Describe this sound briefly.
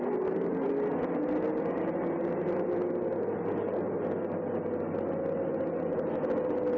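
Diesel engine of a MAN SL 202 city bus with a ZF manual gearbox, running steadily under way. Its pitch rises and falls several times as the revs change.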